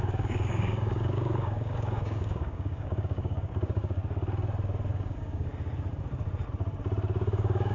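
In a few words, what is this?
motorcycle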